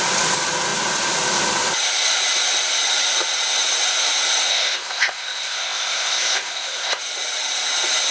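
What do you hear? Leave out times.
Power-tool sanding on wood.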